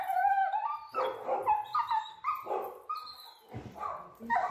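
Dog whining and yelping in a string of wavering, pitched cries, about two a second, protesting having its paw held for nail clipping.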